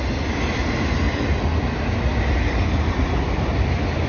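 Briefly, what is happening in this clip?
A train's cars rolling past on the rails: a steady, heavy rumble of wheels on track, with a faint high-pitched wheel squeal and a few sharp clicks from the rail joints.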